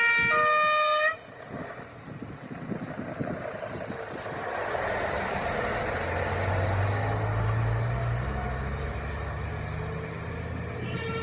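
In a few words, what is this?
fire engine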